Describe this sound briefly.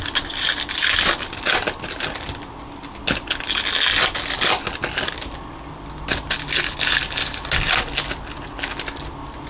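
Foil card-pack wrappers being torn open and crinkled by hand.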